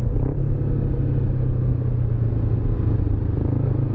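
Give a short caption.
Motorcycle engine heard from on the bike, running steadily at low revs.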